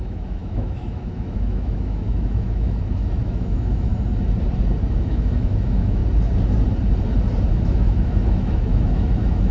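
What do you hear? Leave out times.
Narrow-gauge Alishan Forest Railway train running, heard from inside the passenger carriage: a steady low rumble of wheels on the track.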